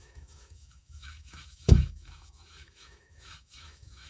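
Paracord pulled back and forth over a shop-towel strip wrapped around a steel crankshaft journal, spinning the crank: faint, repeated rubbing strokes of cord and rag working through polishing compound. A single sharp knock about two seconds in is the loudest sound.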